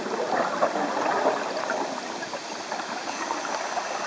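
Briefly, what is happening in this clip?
Underwater sound of scuba divers' exhaled air bubbling up from their regulators.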